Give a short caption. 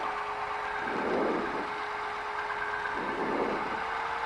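Cessna 172's engine running at low, taxi power, heard inside the cockpit.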